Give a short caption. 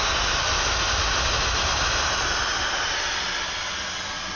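Dyson Supersonic hair dryer blowing, a steady rush of air with a faint high-pitched whine.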